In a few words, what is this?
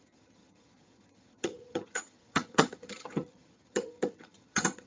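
torque wrench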